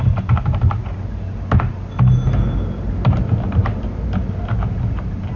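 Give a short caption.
Typing on a computer keyboard.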